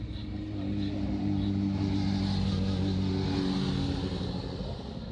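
Audi A3 hatchback driving slowly past with a steady engine note, growing louder about half a second in as it draws close and fading as it moves on.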